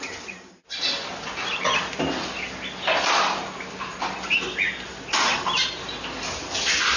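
Bulbuls at a feeding ledge giving short chirps, with two loud rustling flutters of wings about two and a half and four and a half seconds in. The sound drops out for an instant about half a second in.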